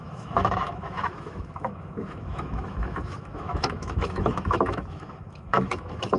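Low, steady rumble of wind and water around a small boat at sea, broken by irregular knocks and thuds as a large speared fish and the spear shaft are handled against the boat.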